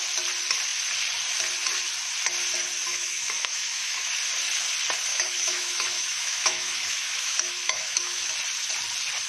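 Sliced onions and tomatoes sautéing in hot oil in a wok, with a steady sizzle while a spatula stirs them, scraping and clicking against the pan every second or so.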